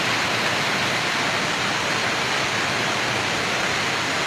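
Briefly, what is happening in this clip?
Steady rush of running water through the concrete ponds of a trout farm, even and unbroken.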